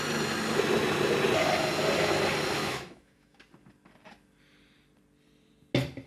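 Countertop electric blender running for about three and a half seconds, its motor whining over the churn of a liquid oat-and-banana mix, then switched off. A single sharp knock comes near the end.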